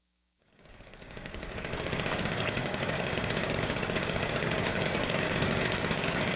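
An engine running steadily with a fast, even pulse, fading in about half a second in.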